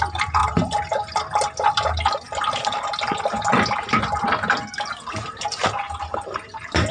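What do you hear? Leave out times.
Radiator water draining out of the disconnected hose, trickling and dripping irregularly into a basin.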